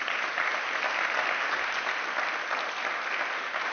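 Audience applauding, a dense steady clapping that starts suddenly at the end of a talk.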